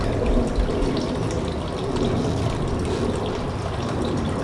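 Steady outdoor background noise with no distinct event.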